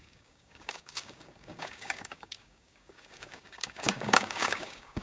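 Footsteps on loose brick rubble: irregular crunching and clattering of broken bricks and debris underfoot, busiest and loudest near the end.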